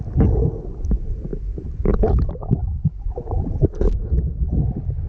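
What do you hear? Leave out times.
Muffled underwater sound from a submerged camera: low rumbling and gurgling of water moving around the camera.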